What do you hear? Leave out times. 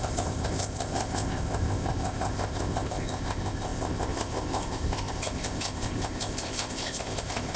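Komatsu PC450LC hydraulic excavator's diesel engine running steadily as the machine travels on its steel tracks.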